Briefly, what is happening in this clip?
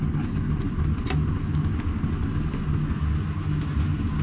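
A steady low hum, with scattered short clicks and scrapes of parts and tools being handled, a few of them bunched close together.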